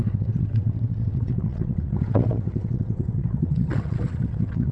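A small river boat's motor running steadily, a low rumble, with wind buffeting the microphone.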